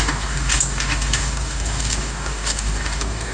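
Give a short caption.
Scattered light metal clicks and ticks, irregularly spaced, from hands working a rusty bicycle's chain, crank and rear hub, over a steady low hum.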